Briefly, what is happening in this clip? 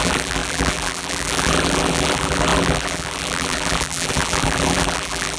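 Jewelry steam cleaner blasting pressurised steam from its nozzle onto a ring held in tweezers.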